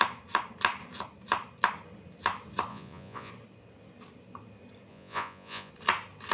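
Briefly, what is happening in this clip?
Kitchen knife mincing garlic on a wooden cutting board.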